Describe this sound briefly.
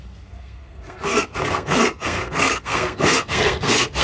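Hand saw cutting through rosewood in quick, steady back-and-forth strokes.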